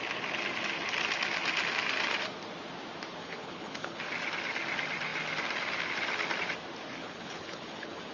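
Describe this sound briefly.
Power driver with a socket extension running in short spurts as it unscrews the bolts holding the MultiAir hydraulic actuator unit to the cylinder head.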